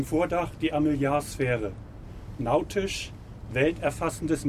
Echos unter der Weltkuppel 08 Über der Stadt MajiMaji